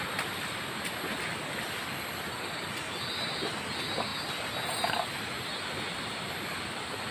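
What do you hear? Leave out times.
Steady rush of flowing river water.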